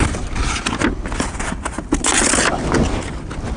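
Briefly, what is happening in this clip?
Irregular rustling and crinkling handling noises.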